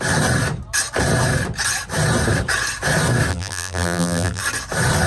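Round chainsaw file being pushed through the cutters of a skip-tooth 3/8-pitch chain by hand, a steady rasping stroke about once a second, about six strokes in all.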